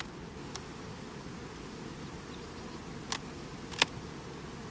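Honey bees buzzing steadily around an open hive. A few short sharp clicks come from the hive tool and the wooden honey super as it is worked loose, the loudest about four seconds in.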